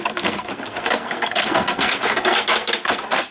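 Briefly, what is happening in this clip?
Plastic housing panels of a Canon MP470 inkjet printer being worked loose by hand.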